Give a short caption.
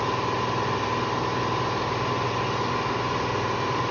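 Steady hum of shop machinery running, with a constant high whine over a low drone.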